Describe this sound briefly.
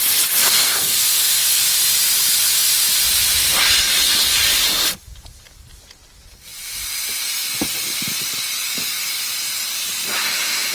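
Air hissing out of a large off-road tyre's valve stem as the tyre is let down to low pressure for deep snow. There are two long, even hisses.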